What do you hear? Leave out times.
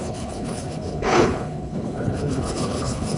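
Steel knife blade stroked back and forth on a coarse Venev resin-bonded diamond sharpening stone (F240/F400), a steady gritty scraping broken by short pauses between passes.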